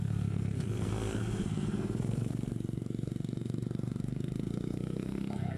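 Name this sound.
dirt bike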